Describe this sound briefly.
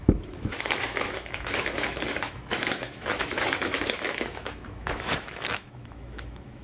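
Plastic snack packaging crinkling as it is handled and wiped down with a disinfecting wipe.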